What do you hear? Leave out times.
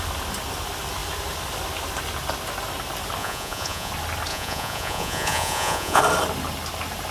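Curry gravy bubbling at a boil in a kadai.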